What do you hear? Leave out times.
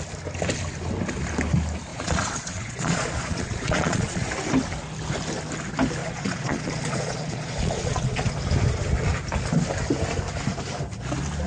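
Water rushing and slapping irregularly against the hull of a Telstar 35 trimaran under sail, over a steady low hum.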